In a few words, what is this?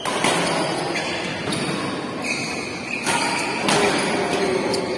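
knock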